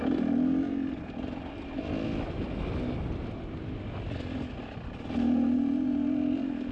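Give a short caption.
GasGas two-stroke dirt bike engine under way on a trail, revving up and easing off with the throttle, with wind on the microphone.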